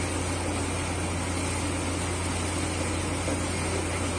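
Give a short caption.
Truck-mounted borewell drilling rig and its air compressor running.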